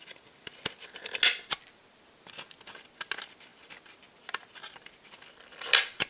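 Side cutters snipping the overlong ends off thin wooden rafter strips. Each cut is a sharp snap: one about a second in and another near the end, with small clicks and taps of the tool in between.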